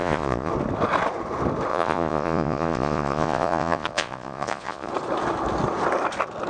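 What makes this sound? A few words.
skateboard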